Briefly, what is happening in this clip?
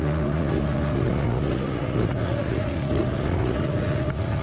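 Several petrol pit bike engines idling and being revved nearby, their pitch rising and falling.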